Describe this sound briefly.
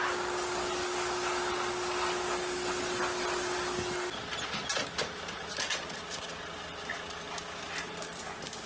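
A dog grooming blow dryer running steadily with a whooshing hiss and a steady hum as it is worked over a dog's coat.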